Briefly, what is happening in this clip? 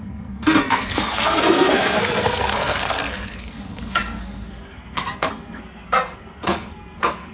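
Geese honking.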